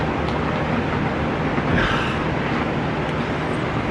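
Steady background noise with a low hum and an even hiss, like a running fan or air conditioner, with a brief soft breathy sound about two seconds in.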